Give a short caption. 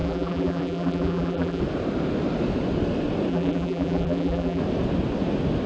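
Sea surf washing over a rock ledge and breaking on nearby rocks, a steady rushing wash, with wind buffeting the microphone.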